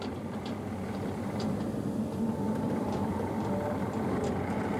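Diesel engine of a 2008 Takeuchi TL120 compact track loader running steadily as the machine drives on gravel, with scattered light clicks over it.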